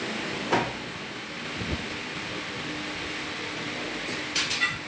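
Steady running hum of a steel roller bending machine in a metal shop. Steel flat bar clanks against metal about half a second in, and again as a quick run of clanks near the end.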